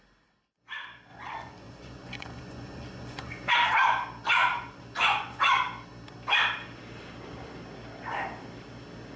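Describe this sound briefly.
Boston Terrier puppy barking.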